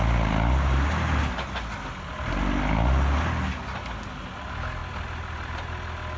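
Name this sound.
SUV engine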